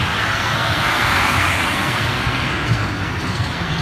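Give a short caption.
Street traffic noise.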